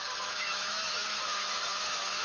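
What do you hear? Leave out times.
Chainsaw cutting into a wooden log, its engine pitch rising and falling as the throttle is worked under load. The sound jumps abruptly several times.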